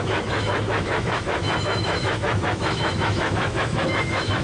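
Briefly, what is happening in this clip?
Inside the cab of a Bulleid West Country light pacific steam locomotive, 34092 City of Wells, on the move: a fast, even beat with rail clatter and steam hiss.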